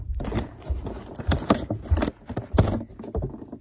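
Hands handling a cardboard toy box with a clear plastic window: a run of irregular taps, clicks and crinkles from the plastic and cardboard.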